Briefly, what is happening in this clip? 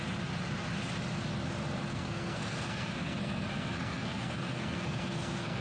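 Claas Jaguar 970 forage harvester's MAN V8 engine running under full load while its chopper cuts maize, a steady deep drone under a dense, hissing rush, mixed with the tractor pulling the trailer alongside.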